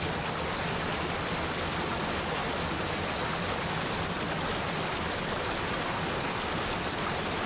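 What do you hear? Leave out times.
Water of a rocky waterfall pouring over rocks: a steady, even rush of water noise with no breaks or single events.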